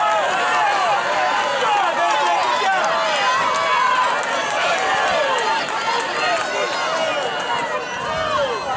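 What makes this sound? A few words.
crowd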